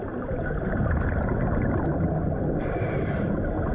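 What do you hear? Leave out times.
Underwater recording on a diver's camera.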